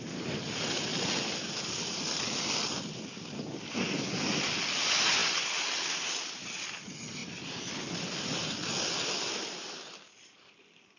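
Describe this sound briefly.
Wind buffeting the microphone at speed, with the hiss and scrape of edges on packed snow rising in repeated surges, turn after turn.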